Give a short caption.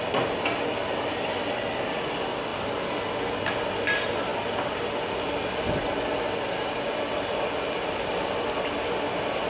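Steady hiss of a wok of coconut-water tom yum broth heating on the stove, with a few sharp clinks of a metal ladle against the metal wok.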